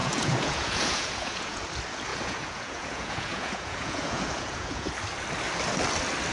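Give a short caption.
Small sea waves washing in and out over a stony, pebbly shore.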